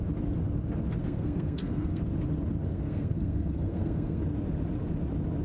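Inside a moving car on an unpaved road: steady low road and engine rumble with a faint hum, and a few light scattered ticks.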